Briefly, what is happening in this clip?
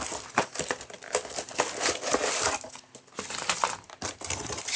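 Cardboard box and paper packaging rustling and crinkling continuously as the contents of a diamond-painting clock kit are pulled out by hand, with scattered small taps and scrapes.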